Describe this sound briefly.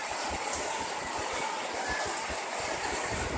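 Heavy rain pouring steadily and splashing on wet paving.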